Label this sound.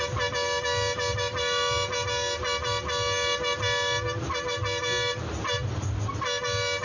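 bus horn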